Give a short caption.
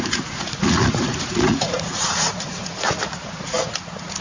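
Wood fire crackling with scattered sharp pops under a pan of flatbread.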